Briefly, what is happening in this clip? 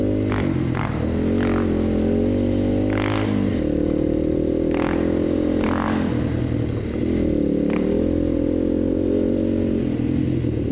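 Yamaha Raptor 700's single-cylinder four-stroke engine running as the ATV rides along, its note rising and falling with the throttle. Scattered clicks and knocks sound through it.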